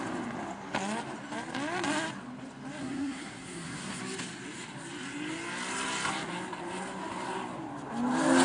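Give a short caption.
Drift cars sliding in tandem, their engines revving up and down on and off the throttle with tyres squealing.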